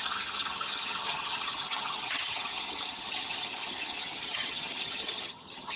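Kitchen faucet running into the sink as hands are washed under the stream: a steady splashing hiss, with two brief sharp sounds about two and four seconds in.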